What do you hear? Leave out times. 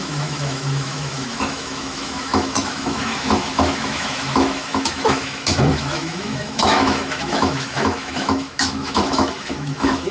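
Chicken and cucumber pieces cooking with a steady hiss in a large metal kadai.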